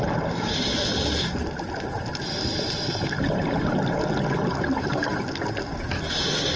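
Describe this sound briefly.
Scuba breathing through a regulator underwater.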